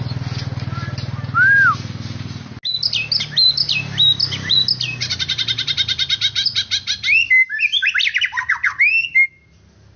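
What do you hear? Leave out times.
White-rumped shama singing.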